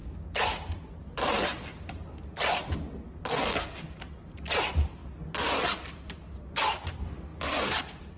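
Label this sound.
packing tape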